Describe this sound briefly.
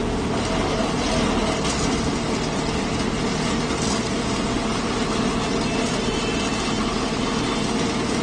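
Aimix concrete mixer pump running loudly.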